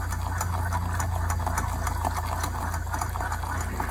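Wire whisk beating gravy in a small nonstick saucepan, clicking against the pan in quick, even strokes, several a second, over a steady low hum.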